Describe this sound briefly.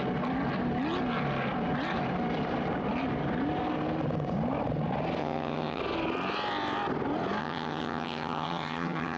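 Trophy Truck race engines revving hard, their pitch climbing and dropping again and again as the trucks accelerate and run past.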